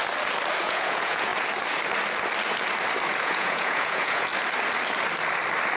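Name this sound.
applause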